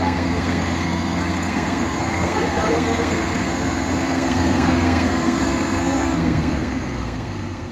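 Kubota KAR90 crawler combine harvester running, a steady engine drone with a constant hum. It grows quieter over the last second or so.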